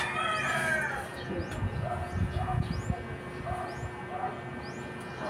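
A rooster crowing, the crow ending about half a second in, followed by the rustle of a cloth drape being spread over a bed. Through it all a small bird keeps up short, high, rising chirps.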